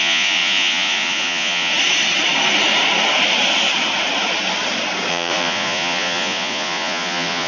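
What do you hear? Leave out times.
Airbus A400M's four turboprop engines running loudly on the runway, a dense, steady noise of propellers and engines.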